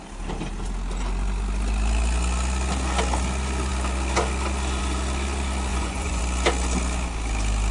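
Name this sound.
backhoe loader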